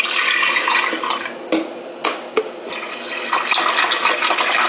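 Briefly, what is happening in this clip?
Water poured into a glass electric kettle in two spells, the pitch of the filling rising as the kettle fills. A few sharp clicks come between and after, the last as the kettle's switch is pressed.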